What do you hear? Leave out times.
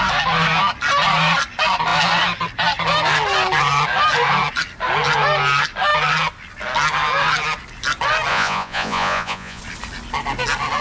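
A flock of domestic geese honking loudly.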